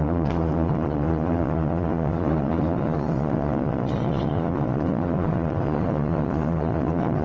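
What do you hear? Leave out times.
Steady in-flight cabin noise of a Boeing 737-800 heard from a window seat over the wing: the even, low drone of its CFM56-7B engines mixed with the rush of airflow past the fuselage.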